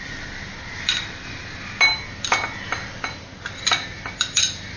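Metal spoon clinking and scraping against bowls while chopped onion, coriander and green chilli are spooned from one bowl into a glass bowl of fried potatoes: about six sharp clinks, some with a short ring.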